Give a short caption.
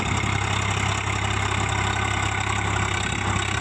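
Swaraj 855 tractor's three-cylinder diesel engine running steadily while its front dozer blade pushes soil across a ploughed field.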